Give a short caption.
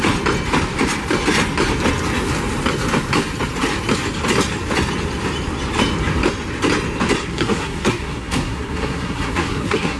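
Empty steel mining hopper cars of a long freight train rolling past, a steady rumble with a dense clatter of wheels over the rail joints.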